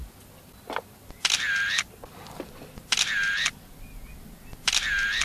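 Smartphone camera shutter sound, four times over about five seconds, with a fainter single click about half a second in.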